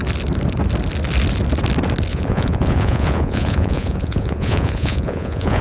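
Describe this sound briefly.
Gusty storm wind buffeting the microphone: a low, rushing rumble that swells and drops with each gust.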